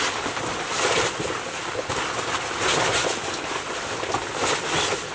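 Outdoor ambience in light rain on an open boat: a steady hiss of rain and wind, broken by four brushing swishes that swell and fade.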